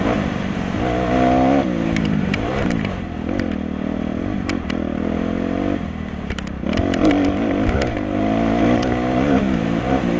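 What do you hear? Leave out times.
Off-road dirt bike engine heard from on board, revving up and falling off again and again as the throttle is worked and gears shift through the trail. Scattered knocks and clatter as the bike goes over rough ground.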